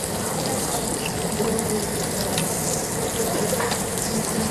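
Beef intestines (gopchang and daechang) sizzling steadily on a hot grill tray, with a few faint scattered clicks.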